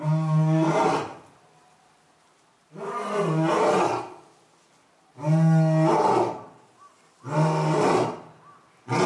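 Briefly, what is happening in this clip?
A male lion roaring in a bout: about four long, deep roars.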